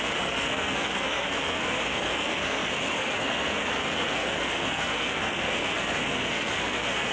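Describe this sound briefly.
Swollen, fast-flowing river water rushing: a loud, steady roar.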